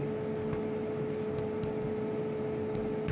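Steady electrical machine hum with a constant tone, with a few light clicks and one sharper tap about three seconds in.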